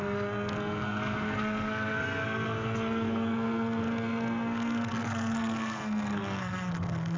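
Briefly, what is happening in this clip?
Race car engine heard from inside its stripped, caged cabin at full racing pace, with road and wind rush.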